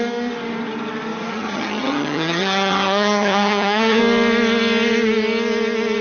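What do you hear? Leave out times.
Several small 49cc two-stroke dirt-bike engines running hard, their pitch climbing and dropping again over and over as the riders accelerate, shift and ease off.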